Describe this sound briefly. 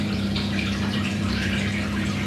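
Gorenje SensoCare washing machine with its drum standing still, a steady low electrical hum over running, trickling water, as one part is run on its own during a service-mode test.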